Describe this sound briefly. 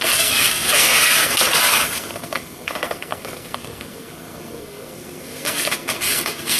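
Kinetic sand being squeezed, crumbled and pressed by hand on a tray, a dry crackly rustle.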